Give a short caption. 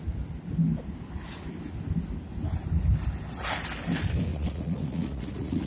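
Freight train's boxcars rolling past close by: a steady heavy rumble and rail clatter.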